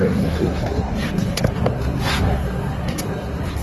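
Background voices talking, not close to the microphone, with a few sharp clicks and a brief hiss over a low steady hum.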